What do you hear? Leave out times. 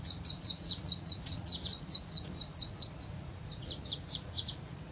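Ducklings peeping.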